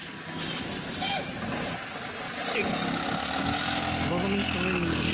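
A motor vehicle engine running close by. About halfway through it comes in as a steady low hum and grows louder.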